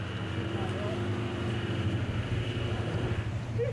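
Winch running steadily as it drags a stalled Land Rover Defender 110 through deep water: a low drone with a whine above it that stops shortly before the end.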